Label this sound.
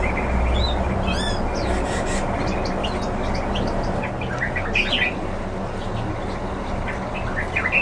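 sparrow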